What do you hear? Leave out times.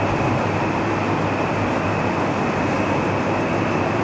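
Steady background noise: an even hum and hiss with a faint high whine, unchanging throughout, with no distinct events.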